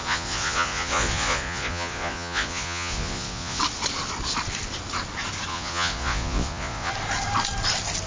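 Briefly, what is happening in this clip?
Two dogs play-fighting on grass, a blue-nose American Staffordshire terrier and a pit bull puppy: scuffling and rustling throughout.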